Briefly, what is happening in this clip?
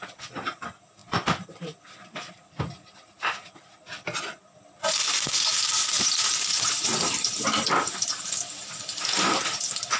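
A few scattered knocks and clicks of a wok being handled on a gas stove.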